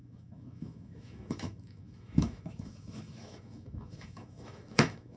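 Cardboard shipping box being opened by hand: flaps rustling and scraping, with a few sharp knocks, the loudest about five seconds in.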